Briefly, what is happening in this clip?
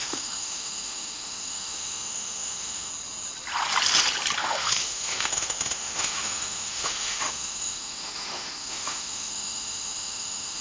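Shallow stream water splashing and sloshing as a person wades and reaches into it. A few separate splashes come first.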